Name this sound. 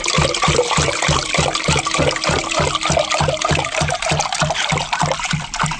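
water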